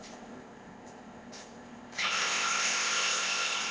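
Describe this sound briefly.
Graco cordless handheld airless paint sprayer running in bursts as the trigger is pulled and released, its pump buzzing with the hiss of the spray.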